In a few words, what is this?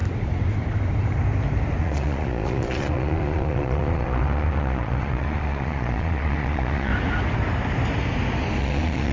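train horn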